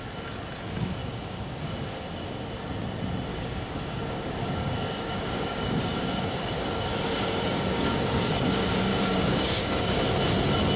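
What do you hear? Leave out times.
Colas Rail Class 66 diesel freight locomotive approaching and passing.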